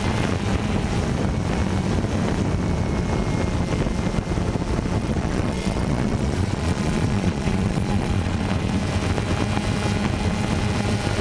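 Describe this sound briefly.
DJI Phantom 2 quadcopter's motors and propellers buzzing steadily.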